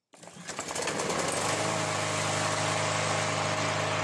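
Briggs & Stratton 675EX single-cylinder lawn mower engine starting on the first pull of the recoil cord just after a tune-up. It catches about a third of a second in, builds up within half a second and then runs steadily.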